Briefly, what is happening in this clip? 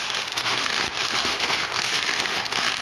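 Plastic Ziploc holding raw chicken breasts and a dry spice rub crackling and rustling steadily as it is shaken and rubbed by hand to work the rub into the meat.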